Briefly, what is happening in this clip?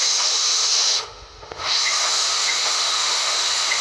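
Steady high hiss of sawmill machinery running.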